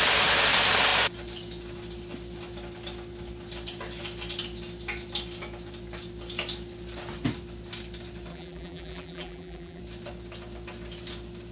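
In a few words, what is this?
deep fryer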